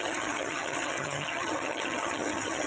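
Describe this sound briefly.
Tahu aci (tapioca-battered tofu) deep-frying in a metal wok of hot oil: a steady sizzle.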